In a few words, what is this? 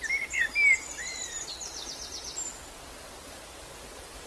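bird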